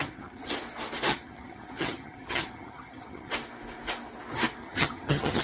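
Paper towel wiped with rubbing alcohol over a wallpaper-covered wall panel, cleaning the surface: a string of short, soft, irregular rubbing strokes, roughly two a second.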